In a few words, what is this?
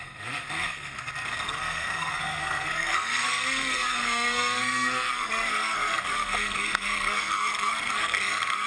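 snowmobile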